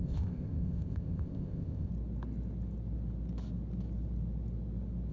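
A steady low hum with a few faint, scattered clicks and crackles from fingers working a raw chicken wing's joint in a small wooden-stick test rig; the joint does not snap.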